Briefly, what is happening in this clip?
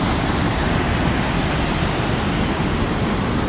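Steady rushing of a mountain river over rocky rapids.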